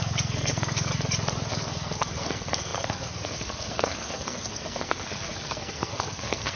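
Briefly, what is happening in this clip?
Steady outdoor hiss with faint scattered patter, like light rain on wet ground.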